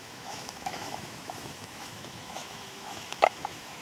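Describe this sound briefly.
Camp cooking at a small stove.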